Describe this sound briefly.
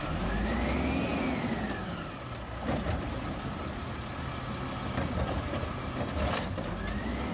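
WhiteGMC Amrep Octo automated side loader garbage truck working a curbside pickup: its diesel engine repeatedly revs up and falls back as it drives the hydraulic side arm, with air-brake hissing and clanks from the arm and carts.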